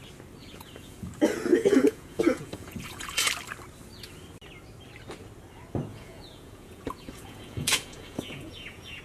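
Pond water splashing and sloshing as a person wades and gropes in it for snails, with sharp splashes a little under three and a half seconds in and again about seven and a half seconds in.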